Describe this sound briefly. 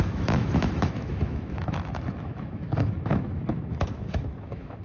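Aerial fireworks going off: sharp bangs and pops in irregular clusters over a steady low rumble.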